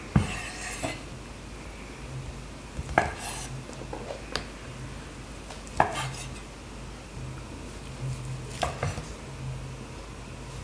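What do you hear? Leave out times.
Chef's knife slicing through pressed pork head and knocking down onto a wooden cutting board.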